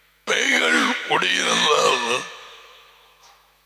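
A man speaking briefly through a headset microphone, a short phrase of about two seconds, its echo dying away into silence.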